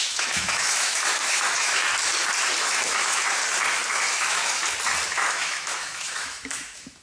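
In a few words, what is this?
applause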